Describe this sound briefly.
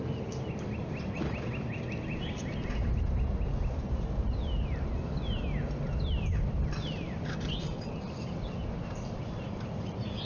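Small songbirds chirping and calling outdoors, with many quick downward-sliding chirps and a few buzzy trills, over a steady low hum.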